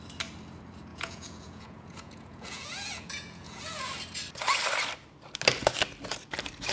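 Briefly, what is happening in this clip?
Hand work on a road bike's handlebar and its parts: scattered clicks, taps and scrapes of small plastic and metal parts, and rustling.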